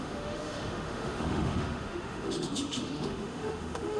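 Electric go-kart's motor whining steadily as it drives through a corner, with a few short, high tyre squeals about two and a half seconds in, from a corner taken too hot.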